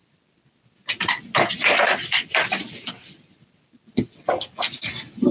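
Short, irregular rustles and clicks of a hardcover book being handled and put down, in two bursts, one starting about half a second in and one in the last second and a half.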